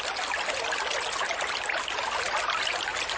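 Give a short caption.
Aquarium air stone bubbling steadily: an even, fine trickle of many small bubbles.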